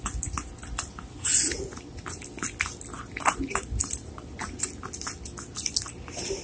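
Small dog chewing and nibbling a piece of sandwich bread taken from a hand: faint, irregular wet chewing clicks, with a brief louder sound about one and a half seconds in.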